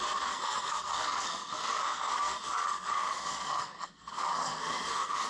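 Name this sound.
towel wiping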